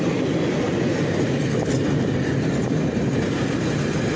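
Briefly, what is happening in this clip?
Freight train of high-sided open wagons rolling past close by: a steady, loud rumble of steel wheels on the rails that keeps up without a break.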